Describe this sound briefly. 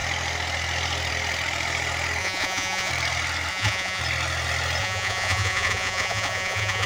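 Farm tractor's diesel engine running steadily with a constant low hum.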